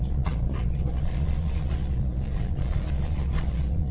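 A steady low hum, with a couple of faint clicks from a person chewing crispy fried chicken with her mouth closed.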